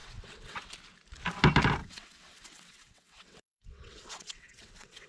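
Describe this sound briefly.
Footsteps and rustling in dry leaf litter and grass as morels are picked and cut by hand. The sounds are irregular, with a few louder crunches and brushes.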